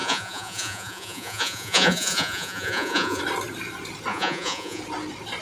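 JCB 3DX backhoe loader working, its engine running steadily under a series of metallic clanks and rattles from the bucket and linkage. The loudest clank comes about one and a half seconds in.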